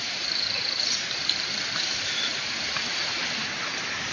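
Steady rustling and footsteps of someone walking through tall grass, with an insect's high, thin buzz that fades out after about a second and a half.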